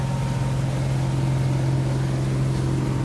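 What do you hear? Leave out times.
Whittley cabin boat's engine running steadily at cruising speed of about 20 knots, a constant low drone, with wind and water rushing past the hull.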